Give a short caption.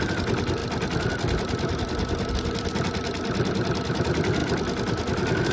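Brother Essence embroidery machine stitching out a monogram, its needle running in a fast, even rhythm of stitches with a faint steady whine.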